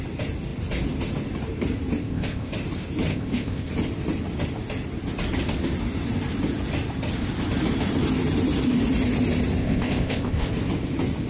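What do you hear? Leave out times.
Railway oil tank wagons of a freight train rolling past at close range, steel wheels clicking rhythmically over the rail joints with a steady rumble.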